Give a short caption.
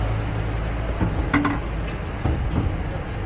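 Steady low rumble and hiss of a parked airliner's cabin ventilation at the boarding door.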